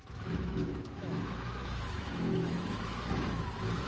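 Motorcycle engine revving and pulling away in gear, towing a steel cargo trolley. The engine note drops briefly at the start, then picks up about half a second in and runs steadily.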